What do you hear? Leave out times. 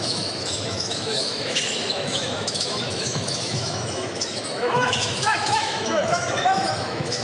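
Basketball bouncing on a hardwood court during play, among indistinct voices.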